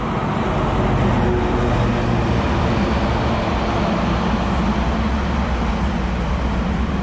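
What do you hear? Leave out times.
A high-speed Azuma passenger train passing at speed, loud, breaking off abruptly.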